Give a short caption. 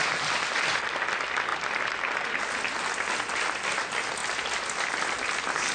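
Audience applauding.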